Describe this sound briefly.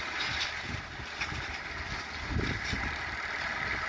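John Deere tractor engine running as it pulls a double hay rake across the field, with wind buffeting the microphone in uneven gusts.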